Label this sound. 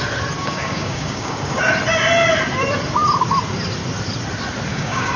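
rooster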